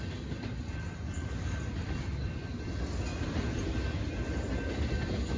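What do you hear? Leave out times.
Double-stack intermodal well cars rolling past on the rails: a steady low rumble of steel wheels with clicking over the rail joints.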